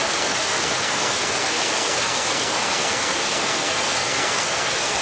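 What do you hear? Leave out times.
A steady, even rushing noise that does not change in level, like falling water or static.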